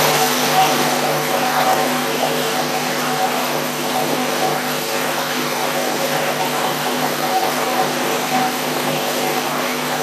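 Steady electrical hum with a faint whir and hiss, unchanging throughout: the room's equipment noise while no one speaks.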